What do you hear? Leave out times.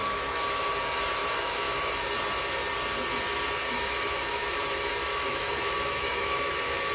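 AllCore360 core-training machine's electric drive running, a steady motor hum with a thin high whine, as it slowly tilts the rider backward.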